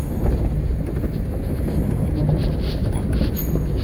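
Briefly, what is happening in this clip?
Jeep driving slowly over a dirt trail, heard from inside the cab: a steady low engine and drivetrain rumble with occasional light clicks and rattles.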